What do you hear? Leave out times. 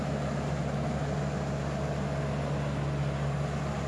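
Diesel engines of crawler bulldozers running steadily as they work.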